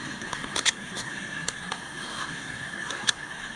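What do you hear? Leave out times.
Glossy pages of a paper sales catalogue being flipped by hand: scattered soft paper flicks and rustles, over a faint steady high hum.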